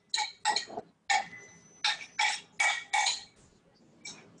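A spatula scraping melted chocolate out of a glass bowl: a run of about ten short scrapes and taps against the glass, with a pause before a last faint one near the end.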